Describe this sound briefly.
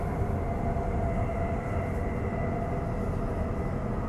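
Transperth B-series electric multiple-unit train running steadily along the line: a constant rumble with a faint whine that drifts slowly in pitch.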